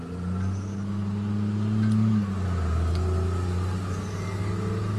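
A motor engine running with a low drone whose pitch shifts up and down a few times.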